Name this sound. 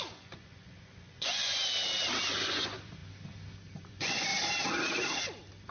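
air drill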